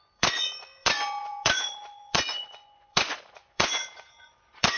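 Walther Q5 Match 9mm pistol firing eight shots at a steady pace, about one every two-thirds of a second. Each shot is followed by the ring of a steel target being hit.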